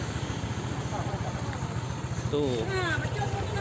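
Small motor scooter engine idling steadily with a low, even pulse.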